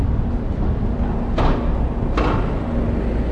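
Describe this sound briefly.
Street traffic: vehicles running and passing.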